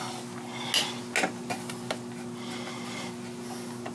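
A light switch clicked twice, sharply, about half a second apart, about a second in, followed by a couple of faint ticks, over a steady low hum.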